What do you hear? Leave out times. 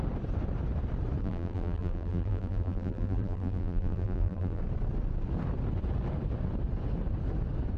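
Loud, steady wind buffeting on the microphone of a Yamaha motorcycle riding at speed.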